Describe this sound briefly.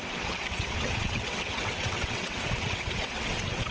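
A stream running steadily.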